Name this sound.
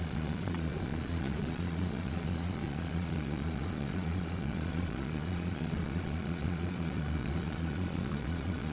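hum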